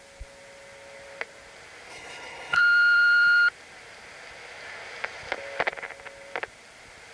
answering machine beeps clicks phone line hum april 95
Telephone static, clicks, beeps from answering machine. April 1995.
answering, beeps, machine, phone, telephone